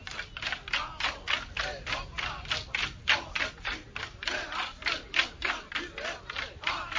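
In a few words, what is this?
dance sticks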